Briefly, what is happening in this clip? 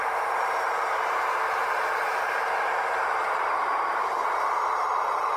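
1/14-scale RC hydraulic excavator running: a steady midrange whir of its small hydraulic pump and drive motors, with no deep engine tone, as it tracks off a trailer ramp.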